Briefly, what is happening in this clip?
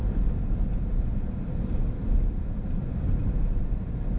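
Steady low engine and road rumble of a car driving slowly, heard from inside the cabin.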